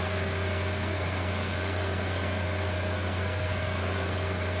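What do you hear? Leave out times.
Steady low engine drone of a side-by-side utility vehicle, heard from inside its cab as it drives along at an even pace.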